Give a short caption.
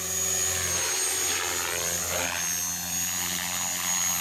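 Radio-controlled helicopter in flight: rotor and drive running steadily with a high steady whine.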